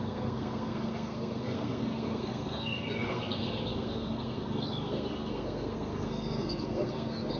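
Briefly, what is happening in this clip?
Wild birds chirping and singing over a steady low hum.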